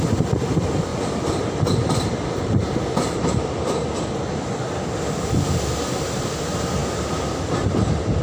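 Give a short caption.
Train running across a steel truss bridge, heard from a carriage window.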